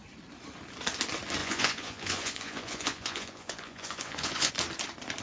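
Large plastic popcorn bag crinkling as it is handled and rummaged in, a run of quick irregular crackles that starts about half a second in.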